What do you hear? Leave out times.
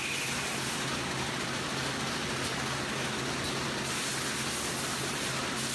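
Square-bottom paper bag making machine running steadily: a continuous mechanical noise with a low hum underneath.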